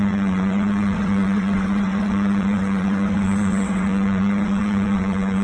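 A steady low hum with an even hiss behind it, unchanging throughout, like a motor or fan running.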